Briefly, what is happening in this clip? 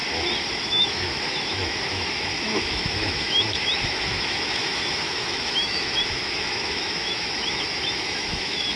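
Bush ambience: a steady high insect drone with many short, high chirps scattered through it, and a few low thumps.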